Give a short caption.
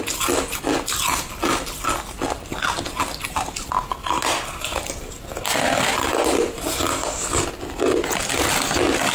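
Hard clear ice being bitten and chewed.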